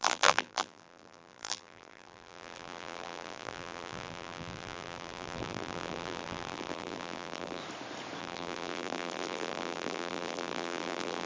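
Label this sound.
rain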